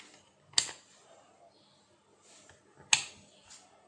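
A few sharp plastic clicks from an LCR meter's rotary range dial being turned: a loud click a little under a second in and a louder one about three seconds in, with fainter clicks between.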